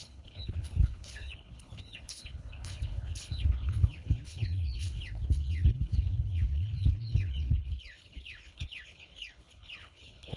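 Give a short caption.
A flock of six-week-old young chickens peeping and cheeping, with many short, falling calls overlapping throughout.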